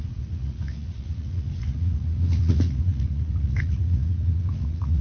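Low, steady rumble of wind on the microphone, with a few light clicks and taps from handling a small tilapia and its hook, from about halfway through.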